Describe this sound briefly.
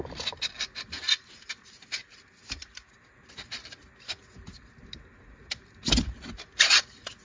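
3D-printed plastic fidget in use: a twisted red piece rubbing and scraping as it is slid through a blue pentagonal pyramid shell, in irregular bursts. There are a few sharp plastic clicks and knocks between the bursts.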